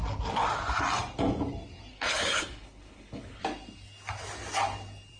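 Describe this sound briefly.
Kitchen knife chopping chunks of smoked pork fat on a wooden cutting board, irregular knocks and short scrapes of the blade on the wood.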